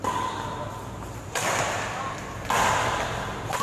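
Badminton rackets striking a shuttlecock in a rally: four sharp hits a little over a second apart, each echoing through the hall.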